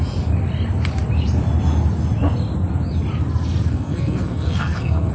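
Rural waterside ambience: a steady high-pitched insect buzz with scattered short bird chirps over a low wind rumble.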